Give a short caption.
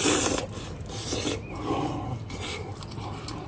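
Close-up eating sounds: a person gnawing and chewing lamb meat off a bone, with scattered wet clicks and smacks coming in irregular bursts.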